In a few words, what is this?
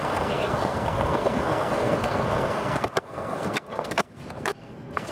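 skateboard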